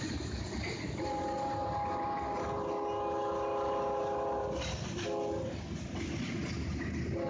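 Diesel freight locomotive's air horn sounding as it approaches: one long blast of several seconds, a short blast, then another long blast starting near the end. Underneath, a passing freight train's cars rumble and clatter steadily over the rails close by.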